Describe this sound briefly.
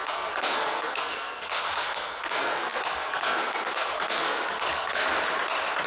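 Table tennis ball in a continuous fast topspin rally against a rebound board: a quick, steady run of sharp clicks as the ball hits the bat, the table and the board.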